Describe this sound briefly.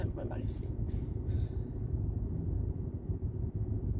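Low engine and road rumble heard inside a car's cabin, steady while the car waits in traffic.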